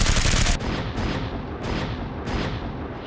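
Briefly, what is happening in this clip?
Rapid automatic gunfire.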